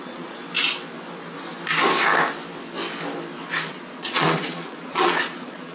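A metal ladle stirring thick dal in a metal kadai, scraping and knocking against the pan in about five short bursts.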